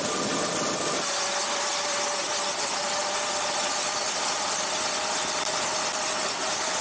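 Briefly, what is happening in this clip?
A 1904 Panhard et Levassor's 3.8-litre four-cylinder engine and drive running steadily at road speed, with a steady high whine held throughout.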